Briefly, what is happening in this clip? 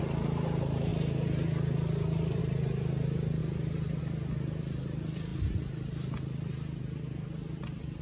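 Steady low hum of a running engine, with a constant high hiss above it and a few faint clicks.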